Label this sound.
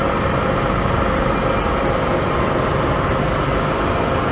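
machinery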